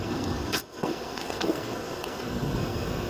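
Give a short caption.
Porter-Cable pneumatic brad nailer firing single shots into pine boards, about six sharp clacks spread over the stretch, several cut off abruptly.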